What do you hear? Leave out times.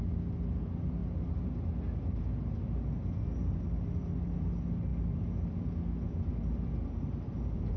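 JR 113-series electric train heard from inside the carriage, running and slowing toward a station stop.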